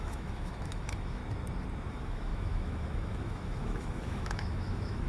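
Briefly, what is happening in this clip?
Steady low rumble of wind noise with a few faint clicks.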